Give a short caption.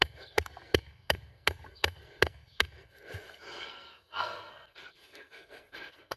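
Batoning with an Albainox fixed-blade knife.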